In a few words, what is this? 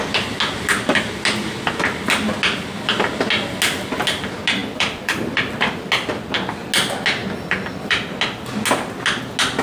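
checkers pieces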